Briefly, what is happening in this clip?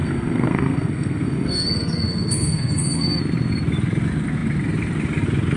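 Small motorcycle engine running steadily underway.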